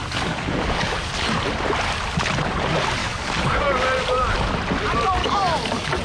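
Dragon boat paddles stroking and splashing through the water, with wind rumbling on the microphone. From about three and a half seconds in, voices call out over the paddling.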